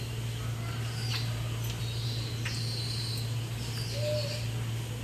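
Short, high-pitched squeaky animal calls repeating every second or so, with two brief lower hooting notes in the second half, over a steady low hum.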